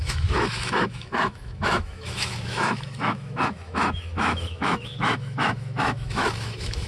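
A person breathing hard and fast close to the microphone, about two or three breaths a second.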